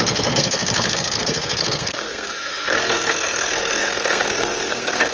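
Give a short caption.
Turning tool cutting a spinning carrot wood bowl blank on a wood lathe: a steady, noisy cut over the lathe's running hum, broken by several brief pauses as the tool lifts off.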